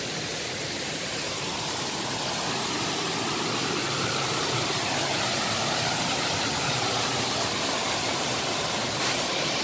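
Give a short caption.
Waterfall pouring over boulders into a rock pool.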